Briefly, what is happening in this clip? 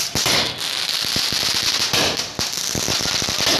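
Standard 112-shot firework cake firing shot after shot in quick succession: a dense run of pops and crackles over a steady hiss.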